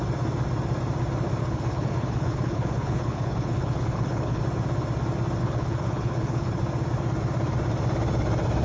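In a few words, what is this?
washing machine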